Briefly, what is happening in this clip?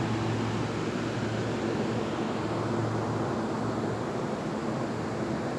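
Cooling and air-circulation fans of a banana ripening chamber running: a steady rush of moving air with a low hum.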